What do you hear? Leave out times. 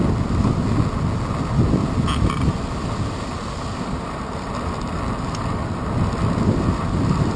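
Wind buffeting the microphone of a handlebar-mounted GoPro Hero 2 on a moving bicycle, a loud, fluctuating low rumble, mixed with road and tyre noise and passing city traffic.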